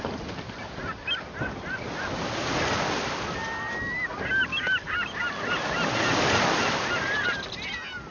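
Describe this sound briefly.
Many birds calling over one another throughout.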